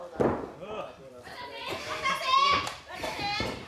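A hard impact in a pro-wrestling ring about half a second in, followed by shouting voices in the hall.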